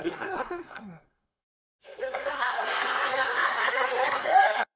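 People laughing, cut off abruptly about a second in. The laughter resumes after a brief silence and breaks off sharply again near the end.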